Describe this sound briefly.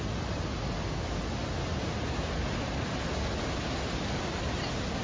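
The Rhine Falls' white water crashing down close by: a loud, steady rush of falling water.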